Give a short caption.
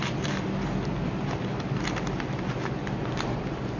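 Crinkling and crackling of stiff folded fabric strips being handled and pressed as they are coiled into a ring, in scattered small clicks, over a low steady hum.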